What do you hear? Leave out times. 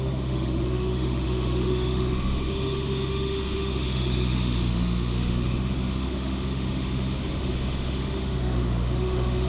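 Kubota M6040 SU tractor's diesel engine running steadily under load while it pulls a rotary tiller through wet soil, with a steady higher hum above the engine note.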